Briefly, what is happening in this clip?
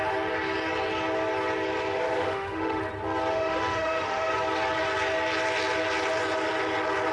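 Air horn of an Amtrak GE P42DC Genesis locomotive sounding one long chord as the train approaches.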